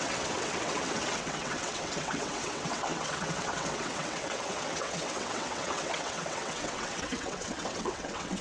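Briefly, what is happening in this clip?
Steady rain falling during a thunderstorm, an even hiss dotted with many small drop impacts.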